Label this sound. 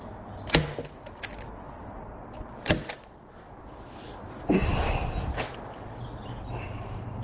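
staple gun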